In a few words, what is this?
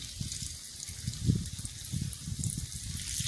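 frying pan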